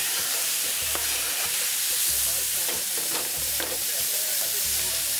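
Sliced chorizo and chopped ham sizzling in a hot stainless steel frying pan as the ham is slid in off a cutting board, with a few light clicks and knocks from the pieces and utensils.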